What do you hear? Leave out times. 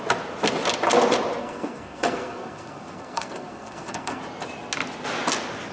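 Hands handling and fitting parts in a car's engine bay.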